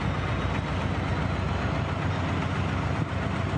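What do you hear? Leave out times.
Model Amtrak Genesis diesel locomotives' sound-decoder engine rumbling steadily as the model train rolls past, with the cars running along the track and a faint high whine slowly rising in pitch.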